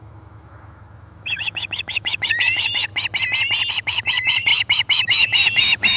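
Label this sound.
osprey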